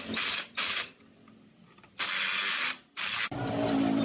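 Cordless impact driver run in short trigger bursts, driving bolts into a saw's base: three quick bursts, a pause of about a second, then two more.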